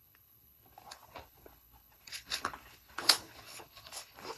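Pages of a picture book being turned and handled: soft paper rustles and light taps, loudest about three seconds in and again near the end.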